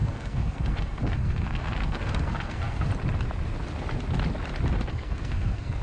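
Mountain bike rolling down a dirt and stone trail: wind rumbling on the microphone, with tyres running over loose stones and the bike rattling in many small clicks.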